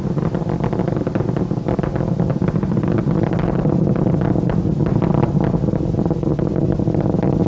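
Space Shuttle Discovery's solid rocket boosters and main engines during ascent: a continuous low roar full of dense crackle, growing slowly louder.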